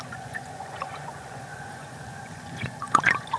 Recorded using Hydrophone, high-tide.
London, UK, 28 January